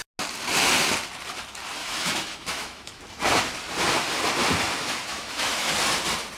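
Rustling and handling noise that swells and fades several times, as the boxed PC parts and their packaging are moved about, with a brief dropout just after the start.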